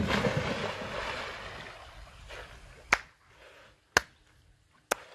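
A splash of lake water that rises suddenly and fades over about two seconds, followed by three sharp clicks about a second apart.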